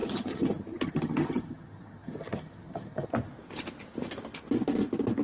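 Rummaging through tools and small objects, with clusters of clattering and knocking in the first second or so and again, loudest, about four to five seconds in.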